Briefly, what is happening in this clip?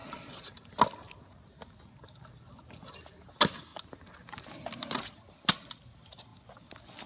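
Stunt scooter wheels rolling on asphalt.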